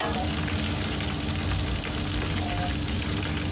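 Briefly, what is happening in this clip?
Chopped onion frying in hot oil in a stainless steel pot, sizzling steadily with fine crackles.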